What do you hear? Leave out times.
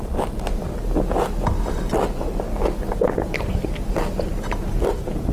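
Close-miked eating sounds of fried ice cream with Nutella and whipped cream: biting and chewing with many small wet mouth clicks and smacks, and wooden fork and spoon working through the soft dessert.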